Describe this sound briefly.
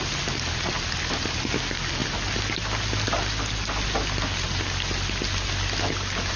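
Steady rain, a constant hiss with many separate drops ticking on a surface, and a low rumble underneath.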